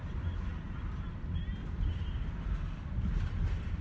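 Road noise inside a moving van's cabin: a steady low rumble of engine and tyres with some wind noise.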